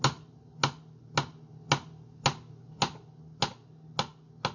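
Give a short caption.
Knife chopping boiled carrots on a cutting board.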